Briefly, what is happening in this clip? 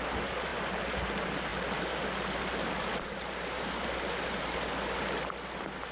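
Creek water running over rocks, a steady even rush.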